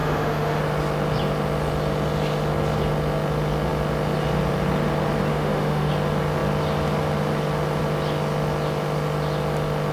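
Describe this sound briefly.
Room tone: a steady hum made of several constant tones.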